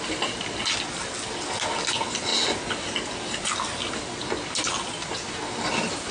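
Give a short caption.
Close-up mouth sounds of a person chewing tender braised beef and rice: wet chewing and lip-smacking with frequent short, irregular clicks.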